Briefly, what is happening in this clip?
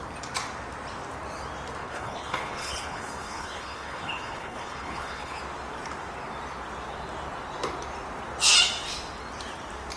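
Scattered metallic clicks and clinks of a motorcycle passenger floorboard, its mounting bracket and pivot pin being handled and knocked together while trying to line the floorboard up and push the pin through against spring-loaded detent balls.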